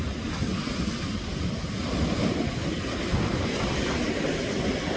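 Rough sea surf breaking and churning against rocks, with strong wind buffeting the microphone as a steady low rumble.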